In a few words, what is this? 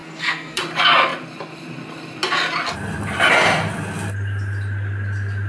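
cooking pan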